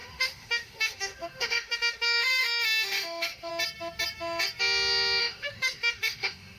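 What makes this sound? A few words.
bus horn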